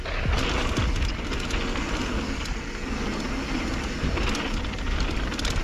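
Propain Spindrift mountain bike rolling fast down a dry, dusty dirt trail: tyres crunching over loose dirt and gravel, with wind noise on the microphone and scattered clicks and rattles from the bike.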